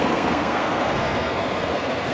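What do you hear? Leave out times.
Surf breaking and washing over a rocky shore, a steady wash of sea noise.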